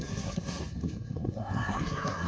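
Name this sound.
toddler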